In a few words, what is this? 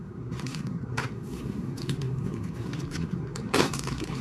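packaging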